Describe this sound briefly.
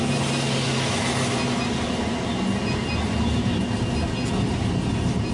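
Tram moving off slowly along street track, heard from inside near the driver's cab: a steady low motor hum with rolling wheel noise, getting gradually louder as it picks up speed.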